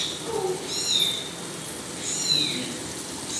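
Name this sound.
animal call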